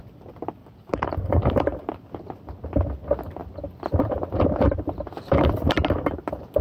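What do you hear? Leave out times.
Irregular knocks, clicks and rustles close to the microphone.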